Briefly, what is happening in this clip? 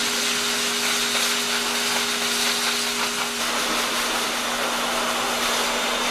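Pet grooming dryer blowing a steady rush of air through its hose nozzle onto a wet cat's coat.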